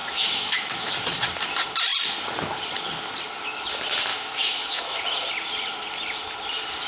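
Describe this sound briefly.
Dry-forest ambience: scattered short bird chirps over a steady faint insect hum.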